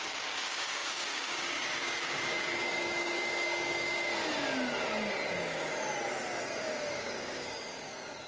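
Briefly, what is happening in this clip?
Interskol PU-32/1200 wet/dry shop vacuum running steadily.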